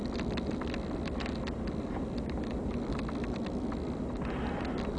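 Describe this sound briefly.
A car's engine and road noise heard from inside the vehicle as it drives along a snow-covered road.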